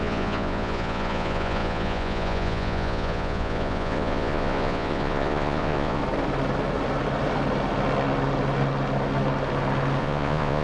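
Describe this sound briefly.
Firefighting helicopter running steadily in low flight and hover, its rotor and engine making a loud continuous drone with a steady low hum.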